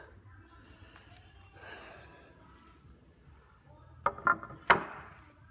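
A cut-out wooden table leg set onto the wooden table frame: three sharp wooden knocks in quick succession about four to five seconds in, the last the loudest.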